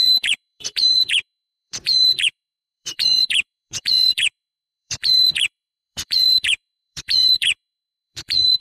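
Bird lure call (suara pikat) of the prenjak atas / ciblek klawu: a short, sharp, high chirping phrase repeated about once a second, nine times, each near-identical and separated by silence.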